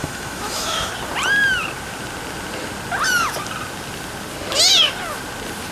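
Kittens about four weeks old mewing: a few short, high-pitched mews, each rising then falling in pitch, the loudest about four and a half seconds in.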